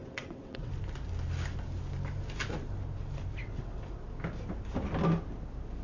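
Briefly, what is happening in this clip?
Kitchen handling noises: a few light clicks and knocks from a plastic bowl and a refrigerator door.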